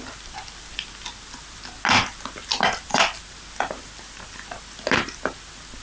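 Alaskan Malamute gnawing a big turkey bone: about half a dozen sharp crunches as its teeth bite down, the loudest about one and a half seconds in.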